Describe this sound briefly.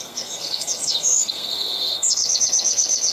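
Birds singing: scattered chirps and trills.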